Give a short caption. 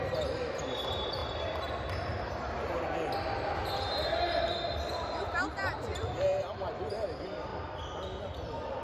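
Basketball game in a large gym: the ball bouncing on the hardwood court amid the echoing chatter of players and spectators, with a few short sneaker squeaks.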